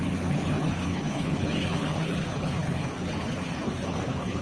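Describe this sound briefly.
Steady low mechanical hum of running machinery, with two steady low-pitched tones under a constant wash of noise and no sudden knocks or changes.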